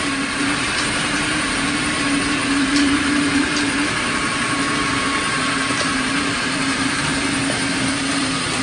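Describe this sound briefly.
H0-scale model freight train with model EMD diesel locomotives running on the layout.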